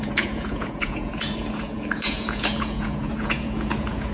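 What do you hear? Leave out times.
A person eating noodle soup up close.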